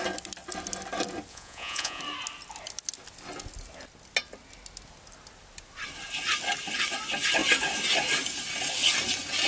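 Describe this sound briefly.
A lump of fat rubbed over a hot steel saj pan above charcoal, sizzling and crackling as it greases the pan.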